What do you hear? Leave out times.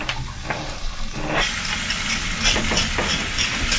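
Sliced raw potatoes are tipped off a plastic cutting board into a pan of frying onions with a few scrapes and clicks.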